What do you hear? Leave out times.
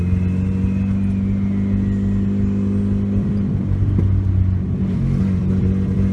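Turbocharged Subaru Justy engine heard from inside the cabin while driving.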